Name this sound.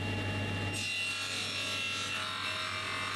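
table saw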